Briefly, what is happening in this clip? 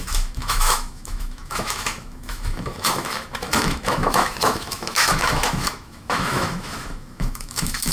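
Wrappers of Upper Deck hockey card packs crinkling and being torn open, and packs and cards being handled, in irregular rustling bursts.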